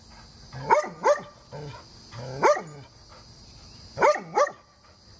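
German shepherd barking at a yellow rat snake: five sharp barks, a quick pair about a second in, a single one near the middle and another quick pair later.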